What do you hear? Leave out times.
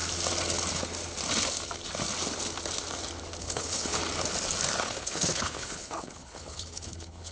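Footsteps crunching and rustling through dry leaves, twigs and brush on the forest floor, an irregular run of crackles. A steady low hum runs underneath.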